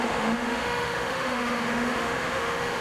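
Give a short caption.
1994 Freightliner FLD112 semi truck's Cummins L10 10-litre inline-six diesel idling.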